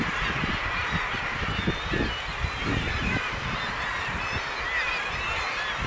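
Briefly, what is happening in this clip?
A seabird colony: many birds calling over one another in short, overlapping calls, with wind buffeting the microphone.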